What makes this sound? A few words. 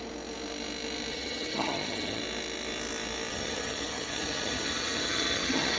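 air graver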